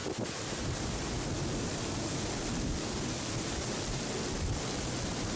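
Torrential rain pouring down in a strong wind, a steady dense hiss with gusts rumbling on the microphone.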